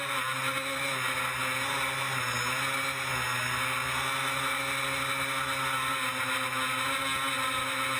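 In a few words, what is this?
drone motors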